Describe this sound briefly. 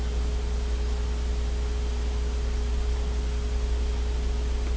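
A faint steady low hum with one steady, unchanging tone held above it.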